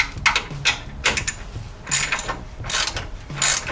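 Hand socket ratchet with a 14 mm socket clicking in several short runs as a bolt holding the motorcycle's front exhaust pipe is backed out.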